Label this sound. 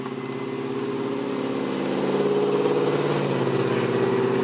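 vehicle engine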